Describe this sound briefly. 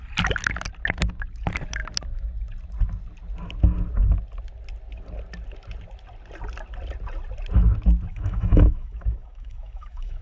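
Muffled underwater sound picked up through a GoPro's waterproof housing: a constant low rumble of water against the case.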